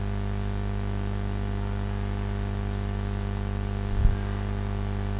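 Steady electrical mains hum in the recording, with a brief low thump about four seconds in.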